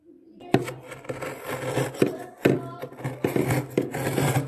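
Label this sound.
frost scraping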